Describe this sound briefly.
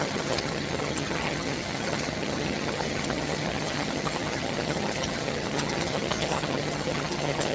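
Pot of chicken curry boiling, a steady bubbling hiss with scattered faint crackles.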